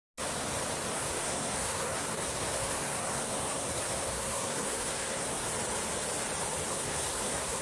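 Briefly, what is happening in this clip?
Steady rush of falling, splashing water at a water wheel.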